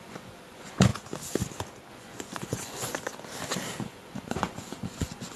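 Cardboard box being handled and turned over: irregular taps, knocks and short rustles of card rubbing against fabric and fingers, with one sharper knock about half a second in.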